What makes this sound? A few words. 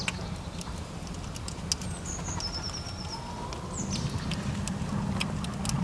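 fire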